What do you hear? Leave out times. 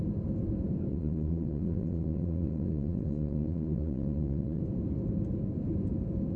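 Airbus A320 jet engines and rushing air heard from inside the cabin during the climb after takeoff: a loud, steady low rumble with a faint steady hum over it.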